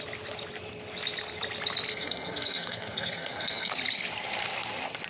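A buzzbait being reeled back across the surface, its blade churning and gurgling on the water, with a steady high squeak and the baitcasting reel being cranked. A single sharp click about five seconds in.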